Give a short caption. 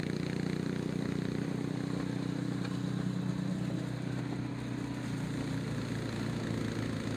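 Small gasoline engine of a robotic snow blower running steadily while the blower throws snow out of its chute.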